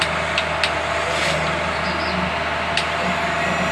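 A steady faint hum with a few light clicks, from the plastic parts of a toy excavator as its arm and bucket are moved.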